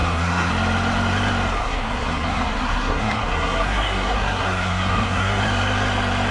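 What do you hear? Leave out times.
Triumph Tiger 800's inline three-cylinder engine running steadily while the motorcycle is ridden at low road speed.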